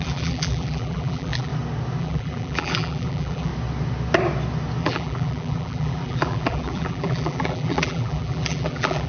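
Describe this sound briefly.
Hands handling measuring tools and wooden cases: a steel micrometer and a paper slip being set into a small wooden box.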